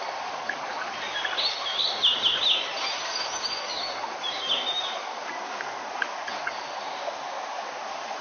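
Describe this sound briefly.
Steady rush of a small waterfall and wind in the forest.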